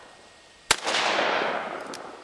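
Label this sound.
revolver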